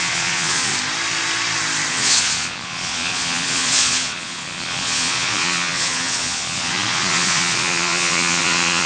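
Gas lawn mower engine running under load, its pitch sagging and recovering several times before holding steadier near the end, over a hiss of cutting.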